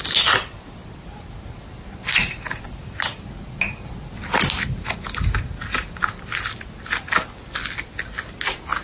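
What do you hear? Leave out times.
Small plastic slime containers being handled and their lids clicked open, with sticky crackling as slime is pulled out and laid into a glass bowl. Scattered sharp clicks and short crackles with quiet gaps between.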